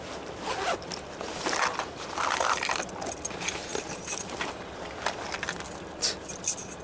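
Zipper of a fabric shoulder bag being pulled open in a few scratchy strokes about one and a half to two and a half seconds in, followed by rustling and small clicks as hands search inside the bag.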